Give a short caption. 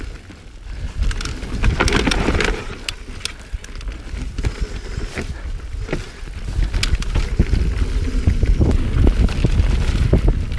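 Mountain bike being ridden on a dirt singletrack trail, its tyres rolling over dirt and rock and the bike giving frequent sharp knocks and rattles.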